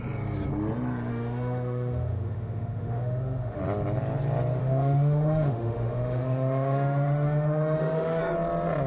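Volkswagen car engine accelerating hard through the gears, its note climbing steadily and dropping back at each of several gear changes, over a steady low drone.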